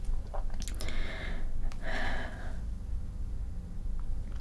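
A person's soft breath or sigh about one and a half seconds in, with a few faint clicks about half a second in and again near the end, over a low steady room hum.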